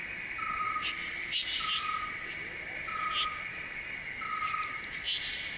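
Nature ambience: a steady high chirring like insects, a short whistled call repeated about every second and a half, and scattered brief higher bird chirps.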